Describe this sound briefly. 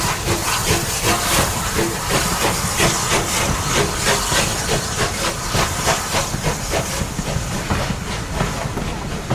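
Sound of a steam train laid over the slideshow: hissing steam with a rhythmic beat of chuffs and rail clicks.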